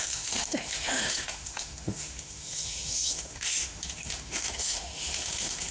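Thin plastic drink bag crinkling and rustling in the hand, with short sucking sips as iced drink is drunk straight from the bag.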